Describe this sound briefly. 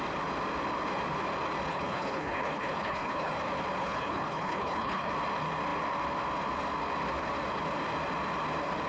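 Sanriku Railway 36-100 series diesel railcar running steadily through a tunnel, its engine and wheel noise a constant loud din with no change in pace.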